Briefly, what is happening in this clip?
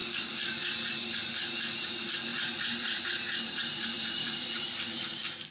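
Manual toothbrush scrubbing back and forth against teeth in quick, rapid strokes.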